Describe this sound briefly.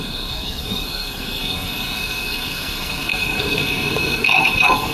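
Hard disk drive with its cover off spinning up.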